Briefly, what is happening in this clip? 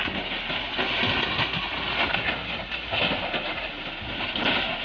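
A crawler bulldozer tumbling down a steep dirt slope, with loud continuous crashing and rumbling noise throughout.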